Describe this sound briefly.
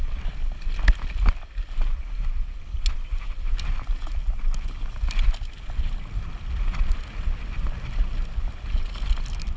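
Wind buffeting the microphone of an e-bike riding fast down a forest trail, with the bike rattling and knocking over bumps in the rough ground.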